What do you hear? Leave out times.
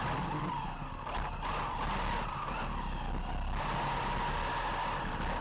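Onboard sound of a 1:8 scale radio-controlled racing car lapping a track: its motor runs loud and high-pitched at high revs, with a few brief dips in level.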